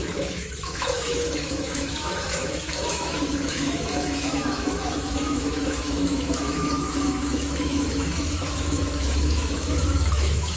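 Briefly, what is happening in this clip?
Kitchen tap running steadily, water splashing over hands and raw fish pieces being rinsed into a stainless-steel sink.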